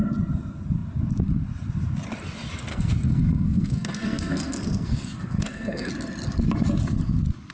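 Sledgehammer blows on a concrete slab around a pair of eyeglasses, several sharp strikes a second or two apart. Under them runs a steady low rumble that cuts off near the end.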